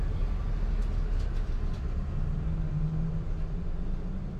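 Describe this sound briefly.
Volkswagen Mk5 GTI's 2.0-litre turbocharged four-cylinder engine running at low revs as the car creeps along, heard from inside the cabin.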